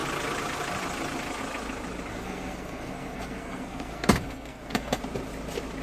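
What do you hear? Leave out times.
Kia Bongo 1-ton truck's turbocharged intercooled diesel engine idling steadily.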